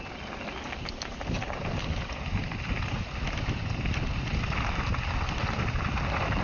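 Mountain bike rolling down a loose gravel and stone trail: tyres crunching over the stones and the bike rattling, with wind buffeting the action-camera microphone. The rumble gets louder from about one and a half seconds in as the bike picks up speed.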